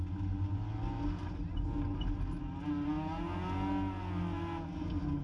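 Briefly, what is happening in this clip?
Rally car engine heard from inside the cabin, revving up and falling back again and again as the car accelerates and changes gear, over a steady hum.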